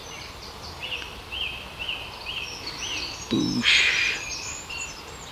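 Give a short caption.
Wild birds singing.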